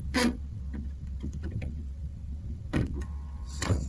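Three faint, short taps of a soldering iron's tip against the rail and feeder wire as the wire is soldered to a model railway turnout frog, over a low steady hum.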